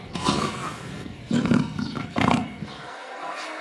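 A leopard calling: three loud, deep roaring calls about a second apart. The sound cuts off about three seconds in, leaving quieter background.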